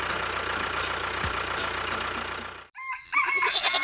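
A steady whirring noise with a low hum and faint regular ticks cuts off about two and a half seconds in. A rooster then crows loudly, ending on one long held note.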